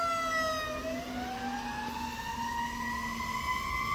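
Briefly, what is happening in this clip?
Fire engine siren wailing.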